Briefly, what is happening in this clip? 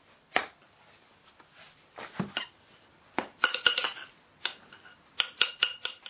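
Scattered knocks and taps as a wooden pattern box is worked in moulding sand.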